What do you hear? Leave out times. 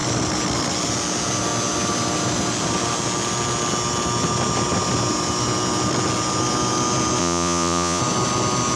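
Small engines of racing auto rickshaws and motorcycles running at speed, holding a steady multi-tone engine note over a rushing road noise.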